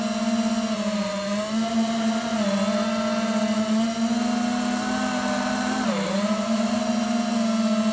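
FPV mini quadcopter's brushless motors and propellers whining steadily, the pitch dipping briefly with throttle changes, most deeply about six seconds in.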